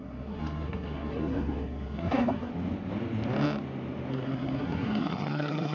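Lada 21074 rally car's four-cylinder engine running steadily at a standstill, heard from inside the cabin, with a couple of brief voices over it.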